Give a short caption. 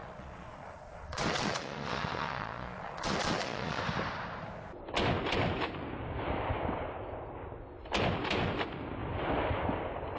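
VULKAN-M bullpup Kalashnikov rifle in 5.45 firing.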